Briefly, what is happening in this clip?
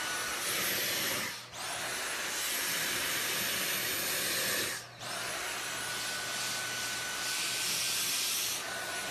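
Cordless stick vacuum running with its brush tool held against a cat's fur, a steady motor whine that steps up and down in pitch as the nozzle presses on and lifts off.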